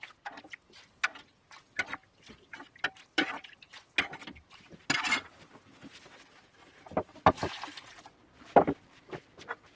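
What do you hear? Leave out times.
A metal ladle scooping braising liquid and vegetable chunks from a roasting pan and pouring them into a wire-mesh sieve over a bowl.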